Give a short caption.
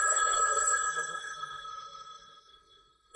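A rotary-dial telephone's bell ringing.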